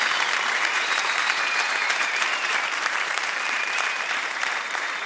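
Live theatre audience applauding, a dense steady clapping that slowly dies down.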